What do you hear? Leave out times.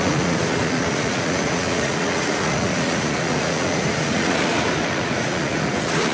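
Steady drone of apple-processing machinery (conveyors, bin tipper and line equipment).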